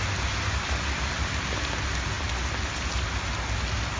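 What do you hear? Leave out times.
Heavy rain pouring steadily onto pavement and a flooded road, with cars splashing through the standing water.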